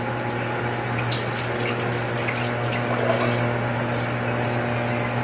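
Fish sinigang soup simmering in a covered stainless-steel pot, with scattered small bubbling pops and ticks over a steady low electrical hum from the hotplate.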